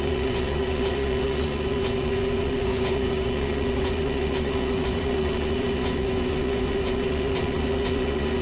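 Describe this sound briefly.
Cabin noise of a Volvo 7900A Hybrid bus: a steady hum with a constant whine on top.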